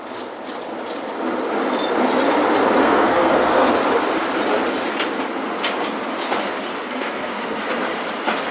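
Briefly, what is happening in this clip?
A long freight train of Laaers car-carrier wagons rolling past at close range.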